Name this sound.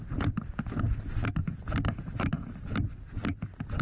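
footsteps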